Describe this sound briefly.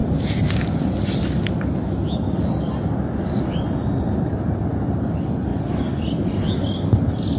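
Evening riverside ambience: a continuous high, finely pulsing trill of insects, with scattered short bird chirps over a steady low rush of background noise.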